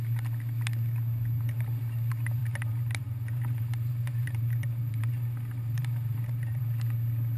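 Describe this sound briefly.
Passenger ferry's engines running underway, a steady low drone.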